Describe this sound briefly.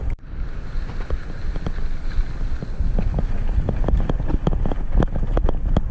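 Riding wind buffeting a bike-mounted action camera's microphone, a steady low rumble, mixed with frequent knocks and rattles from the mountain bike rolling over a rough dirt road.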